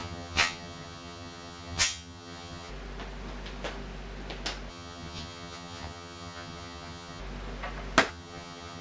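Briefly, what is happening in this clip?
Sharp, irregularly spaced cracks and slaps from a martial artist's fast strikes and footwork while performing a Seven Star Mantis boxing form.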